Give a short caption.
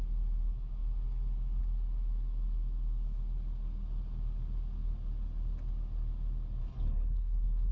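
Car driving, heard from inside the cabin: a steady low engine and road rumble, with a few brief knocks along the way.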